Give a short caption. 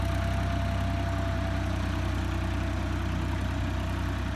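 New Holland tractor's diesel engine running steadily under load as it pulls a tillage implement, growing slowly fainter as it moves away.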